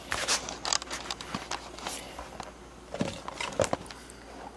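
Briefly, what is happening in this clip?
Wright & McGill Sabalos SAB6000 spinning reel being partly taken apart by hand. First come irregular small metal clicks and knocks, with two louder knocks.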